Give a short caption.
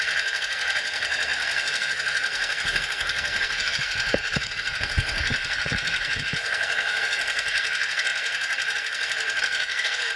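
Small engine of a homemade screw cone log splitter rigged as a self-propelled rope winch, running steadily at idle with a fast, even chatter.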